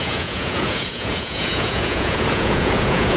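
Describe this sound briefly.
Double-stack intermodal freight train's well cars rolling past close by: steady, loud noise of steel wheels running on the rails.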